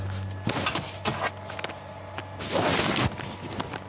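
Camera handling noise: several sharp knocks and clicks, and a brief rustle of fabric rubbing the microphone about two and a half seconds in, over a low steady hum.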